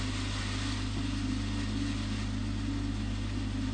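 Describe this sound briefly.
Steady, unchanging machine hum with a hiss, like a motor or pump running.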